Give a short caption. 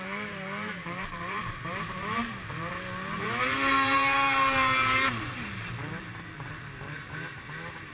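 Polaris 800 Switchback snowmobile's two-stroke twin engine revving as it is ridden, its pitch rising and falling with the throttle.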